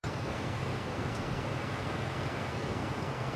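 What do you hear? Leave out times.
Elevated subway train running on the steel structure overhead.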